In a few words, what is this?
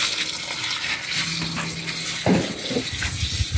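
running water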